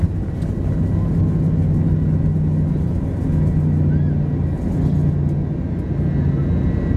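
Airliner cabin noise during the takeoff run: the engines at takeoff power give a loud, steady low rumble.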